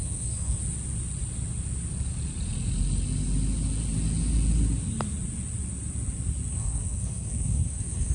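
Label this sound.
wind noise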